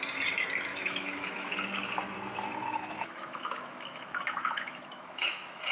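Coconut water poured from a bottle into a glass tumbler, a steady splashing pour that stops about three seconds in. Then a few sharp clinks of a metal fork and spoon set down on a ceramic plate, the loudest near the end.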